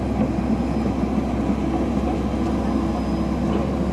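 Tracked excavator's diesel engine running steadily as the machine moves across the muddy ground.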